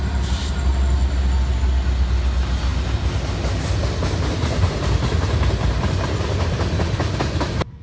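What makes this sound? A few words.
train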